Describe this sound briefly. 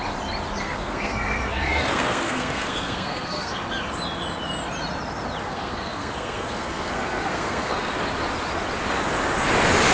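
Outdoor ambience with birds chirping over a low background noise.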